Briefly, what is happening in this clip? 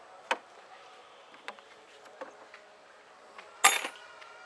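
Small metal parts of a motorcycle's handlebar clamp clicking as they are handled.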